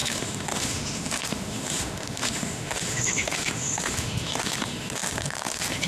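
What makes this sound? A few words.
footsteps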